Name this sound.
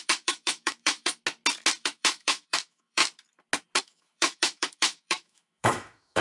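hatchet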